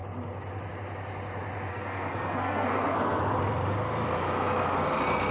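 Motorcycle engine running at low speed, then getting louder about one and a half to two and a half seconds in as the bike pulls away and picks up speed, with rushing road and air noise growing alongside it.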